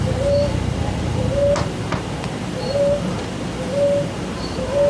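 A bird cooing in the background: short rising notes repeated about once a second. Two sharp clicks come close together near the middle.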